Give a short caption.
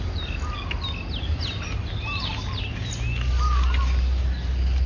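Birds calling outdoors: one repeats a short call over and over, with other chirps scattered above it, over a steady low rumble.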